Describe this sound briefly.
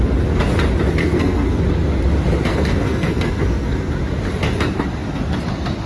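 R46 New York City Subway train pulling away: its traction motors whine up in pitch as it accelerates, and its wheels clack over the rail joints.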